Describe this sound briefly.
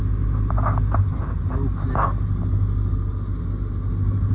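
The engine of a 68-year-old car running as it drives along, a steady low rumble.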